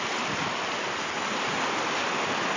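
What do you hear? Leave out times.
Storm wind driving waves onto a lake shore, the waves breaking and washing in foam, with wind buffeting the microphone.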